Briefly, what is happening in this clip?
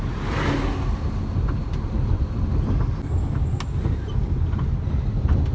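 Heavy truck driving, heard from inside the cab: a steady low rumble of engine and road.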